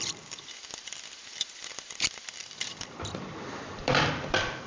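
Small clicks and scrapes of a screwdriver working the screws out of a plastic laptop bottom cover, then two sharper plastic clicks near the end as the access cover is lifted off.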